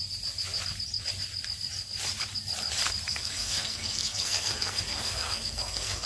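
Cricket trilling steadily in a high, evenly pulsing note, with faint scattered clicks beneath it.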